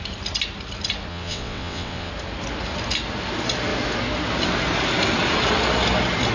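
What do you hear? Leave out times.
An engine idling steadily, with scattered sharp metallic clicks of steel wire spokes knocking against each other and the hub as they are threaded into a motorcycle wheel.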